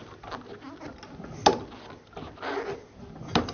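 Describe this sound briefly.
Wheel-type steel pipe cutter being tightened and turned round a low carbon steel pipe clamped in a pipe vise, with irregular metallic clicks and scrapes.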